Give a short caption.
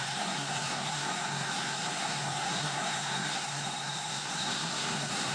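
1987 Siemens Siwamat 285 front-loading washing machine in its final spin.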